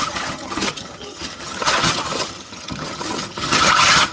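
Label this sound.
wrapping paper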